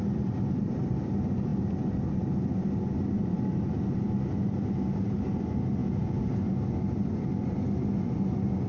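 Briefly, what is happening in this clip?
Jet airliner's engines heard from inside the passenger cabin during the takeoff roll: a loud, steady rumble.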